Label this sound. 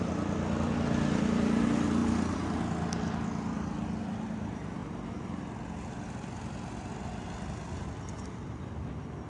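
car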